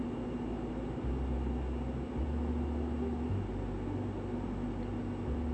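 A steady mechanical hum with hiss, holding one low tone throughout, with some shifting low rumble underneath.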